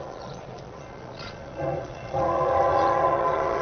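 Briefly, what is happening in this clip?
A freight locomotive's multi-tone air horn sounding, not yet close.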